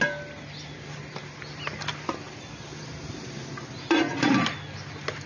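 A steel lid set down on a steel cooking pot, making two metal clanks about four seconds in, with a few faint clicks before.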